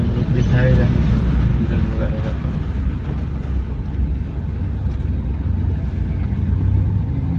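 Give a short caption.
Steady low rumble of a car's engine and tyres on a muddy, unpaved road, heard from inside the moving car's cabin.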